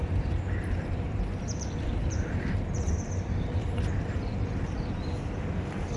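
Outdoor ambience while walking on asphalt: a steady low rumble with small birds chirping now and then, and faint footsteps.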